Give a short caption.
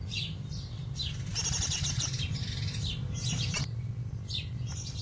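Young great tit calling at a nest-box entrance.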